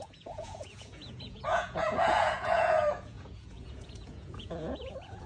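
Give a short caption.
Roosters crowing.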